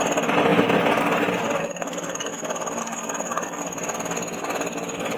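Electric scroll saw running, its thin reciprocating blade cutting across a block of hardwood with a fast, steady rattle and a faint high whine. The sound cuts off abruptly at the end.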